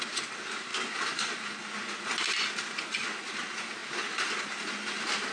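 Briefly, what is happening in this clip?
Light clicks and taps of small metal parts being handled as a gear is fitted onto its bronze-bushed stud.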